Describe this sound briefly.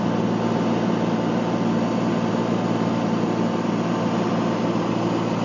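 Steady drone of an aircraft's engine and propeller heard from inside the cabin, holding one even pitch and level throughout.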